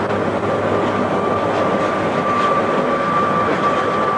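Rack railway car of the 800 mm Rochers de Naye cog line running, a steady rumble with a thin, steady high whine over it.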